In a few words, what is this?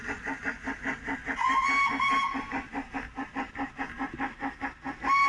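model train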